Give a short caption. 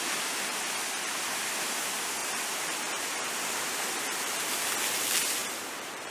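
Ocean surf breaking and washing over the rocks of a jetty, a continuous rush of water.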